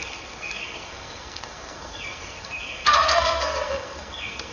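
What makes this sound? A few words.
turkey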